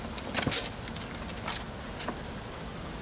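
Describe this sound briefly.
A steady high-pitched chorus of crickets, with scattered light knocks, taps and patters from puppies scrambling over a wooden plank and cardboard boxes.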